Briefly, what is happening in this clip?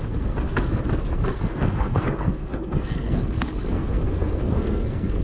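Mountain bike riding down a rough trail: tyres rolling over rock and gravel and the bike rattling with frequent clicks and knocks, over a steady rumble of wind on the microphone.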